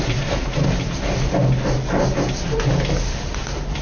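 A wet wipe rubbing back and forth across the top of a microwave oven in quiet strokes.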